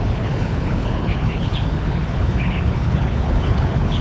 廣福公園, Tucheng Dist., New Taipei City - in the Park
in the Park, Traffic Sound, Birds singing
Zoom H4n +Rode NT4